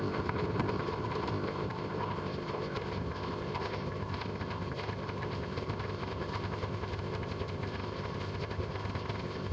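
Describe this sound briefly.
Drill press running steadily with its electric motor hum while a 4 mm twist drill bores into St3 mild steel.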